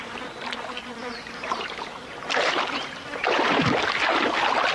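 Water splashing as a hippo calf plays in a pool: a short splash about two seconds in, then a longer spell of splashing and sloshing about a second later.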